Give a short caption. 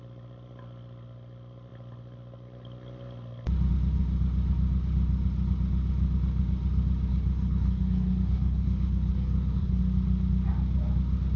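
2015 Subaru WRX turbocharged flat-four with a Nameless axleback exhaust starting up cold.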